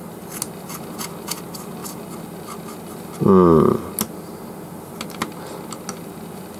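Light, scattered clicks and ticks of small metal fishing-reel parts being handled as a ball bearing is fitted into the reel.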